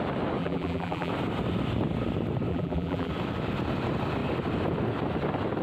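Wind buffeting the microphone on a moving motorbike or scooter, over steady road and engine noise.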